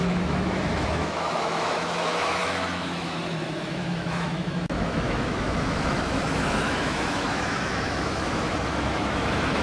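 Diesel route bus (K-RT225AA) running with a steady low engine hum as it moves along the street. After a cut about four and a half seconds in, a second diesel route bus (P-RJ172BA) drives close past, its engine and road noise building as it nears.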